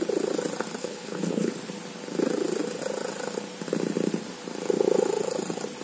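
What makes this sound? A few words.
cat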